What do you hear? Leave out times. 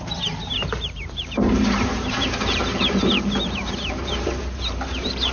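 A brood of Pekin ducklings peeping continuously: many high, thin calls that slide downward.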